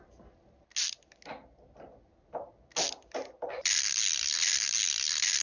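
A few faint plastic clicks and knocks as a 3D-printed ratchet is worked on a bolt, then a loud, rapid ratcheting rasp lasting almost two seconds. The printed ratchet itself is dead silent, so the rasp is not the printed tool's own sound.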